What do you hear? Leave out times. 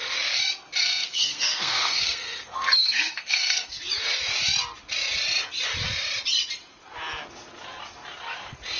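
Eclectus parrots calling while mating.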